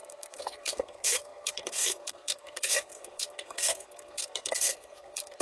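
Irregular clicks and scrapes of small metal tools on the metal casing of a BMW i3 inverter, as blue threadlocker is dug out of the screw heads so the screws can be undone.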